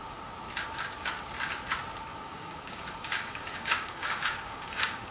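Rubik's Cube being turned by hand: an irregular run of short, sharp plastic clicks as the layers are twisted, starting about half a second in.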